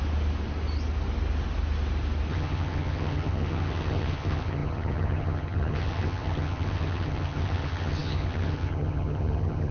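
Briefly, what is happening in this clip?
Large car ferry's engines droning steadily on board as the ship gets under way: a deep, even rumble.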